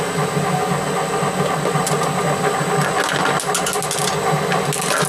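Twin-shaft industrial shredder running empty: a steady mechanical hum and clatter of its turning cutter shafts. Sharp clicks and knocks come in from about three seconds in and cluster near the end as small balls begin dropping onto the cutters.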